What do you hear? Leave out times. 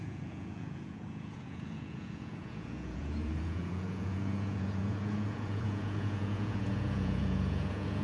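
Hino dump truck's diesel engine running as the truck drives slowly with its tipper bed raised.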